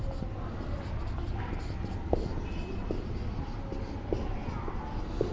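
Marker pen writing on a whiteboard: short scratchy strokes, with several brief squeaks of the tip in the second half.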